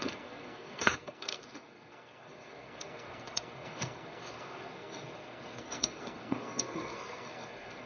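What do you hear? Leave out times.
Small metal hand tools and screws clinking against each other on a wooden workbench as a small wrench is picked out.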